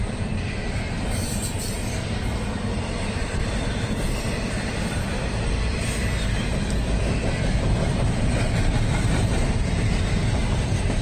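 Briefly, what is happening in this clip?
Norfolk Southern double-stack intermodal train's container well cars rolling past close by.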